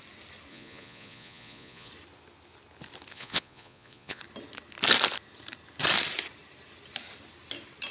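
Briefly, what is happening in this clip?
Kitchen utensils and dishes knocking and clinking at an irregular pace during food preparation.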